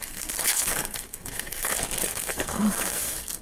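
Clear plastic wrapping crinkling as it is pulled open and off a rolled canvas, in irregular crackles, the loudest about half a second in.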